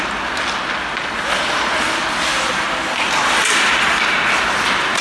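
Ice hockey play: a steady hiss of skates on the ice and general rink noise, with scattered sharp clacks of sticks and puck, the loudest a little past halfway.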